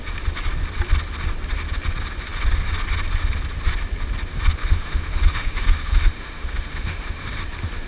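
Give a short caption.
Wind buffeting the microphone of a camera riding on a mountain bike: a choppy low rumble, with the crunch and rattle of the bike rolling over a dirt trail.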